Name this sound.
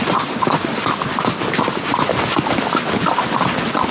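horse hooves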